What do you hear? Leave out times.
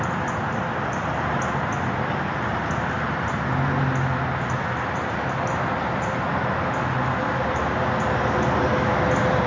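Outdoor street ambience: a steady broad hiss with frequent short high chirps.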